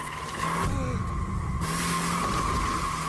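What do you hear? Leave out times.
Car tyres squealing in a long, steady screech over the running engine, the sound of a car spinning its wheels in thick tyre smoke.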